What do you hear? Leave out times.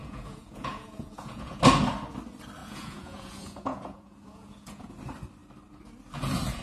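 A few sharp knocks and clatters of hard objects being handled.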